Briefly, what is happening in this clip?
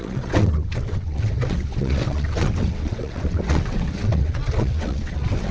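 Wind rumbling heavily on the microphone of a camera mounted on a small sailing dinghy under way, with frequent short splashes of water against the hull.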